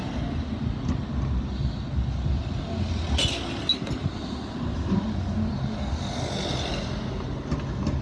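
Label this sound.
glass bottle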